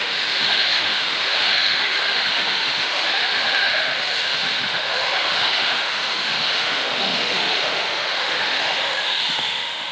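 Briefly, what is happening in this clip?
Passenger coaches of a train rushing past on the rails, with a loud steady rush and rumble of wheels on track.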